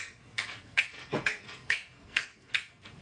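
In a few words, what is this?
finger snaps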